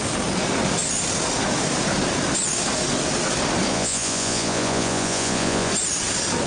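D51 ring rolling machine running while it rolls red-hot ring blanks: a loud, steady mechanical din with a short sound recurring about every one and a half seconds.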